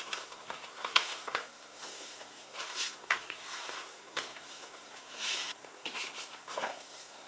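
A sheet of paper rustling and crackling as hands fold it and run along its creases to make a paper airplane, in short scattered crinkles and swishes.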